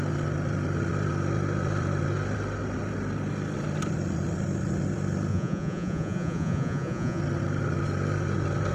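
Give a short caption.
Hitachi mini excavator's diesel engine running steadily under work.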